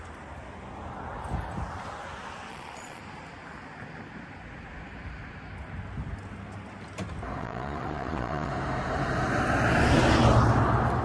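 A car passing by on the street, its tyre and engine noise swelling to a peak about ten and a half seconds in and then easing, with a fainter vehicle pass about one and a half seconds in.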